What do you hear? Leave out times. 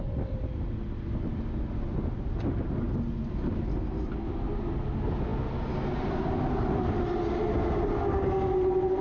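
Porsche 718 Boxster GTS engine accelerating hard under a heavy rumble of road and wind noise.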